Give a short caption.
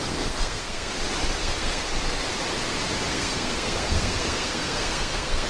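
Waterfall and whitewater creek rushing: a loud, steady roar of falling and tumbling water.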